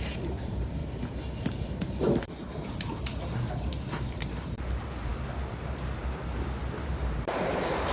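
A few light clinks of a porcelain spoon against a small bowl while seasoning is spooned out, over a faint low background. Near the end a louder, steady hiss of rain sets in.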